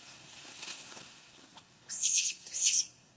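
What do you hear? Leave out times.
Infant rhesus macaque screaming in four short, high-pitched bursts, with the pitch wavering within each.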